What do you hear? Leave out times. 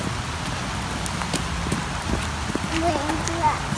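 Small rubber rain boots stepping on wet asphalt over a steady low outdoor hum.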